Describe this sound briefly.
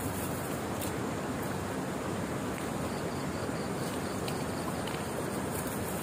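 Steady high-pitched chorus of night insects, flickering rapidly, over a constant low hiss.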